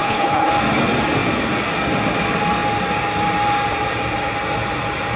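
Narrow-gauge steam locomotive standing in steam, giving a steady hiss of escaping steam with a thin steady high tone running through it.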